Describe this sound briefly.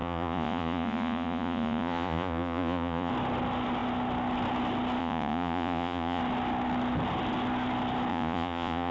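Speedboat engine running steadily at speed while towing, a held drone that shifts pitch slightly a few times, over the hiss of wind and rushing water.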